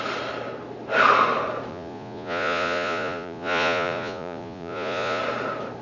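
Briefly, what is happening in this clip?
A person breathing audibly close to the microphone.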